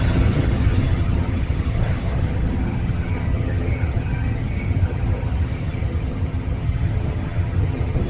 Cl., Medellín, Antioquia, Colombia - Ambiente casa
Casa en Belén la Nubia, Medellín, Antioquia, Colombia.
Sonido tónico: vehículos transitando, voces
Señal sonora: movimiento de objetos, puerta abriéndose, puerta cerrándose, alarma de carro, bocina
Valle de Aburrá, Antioquia, Colombia, October 2021